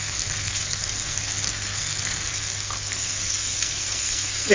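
Floured John Dory fillets frying in butter in a pan, a steady sizzle with fine crackling.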